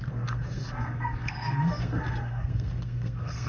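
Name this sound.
chicken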